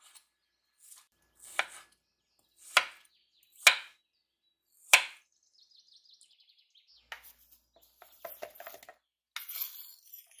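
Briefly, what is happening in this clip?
Kitchen prep sounds: four loud, sharp knocks of utensils on a hard surface.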